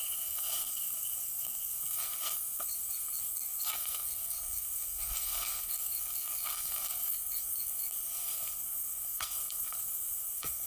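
Small hand digging tool scraping and chopping into soil and leaf litter, in irregular strokes, with one sharp strike about nine and a half seconds in.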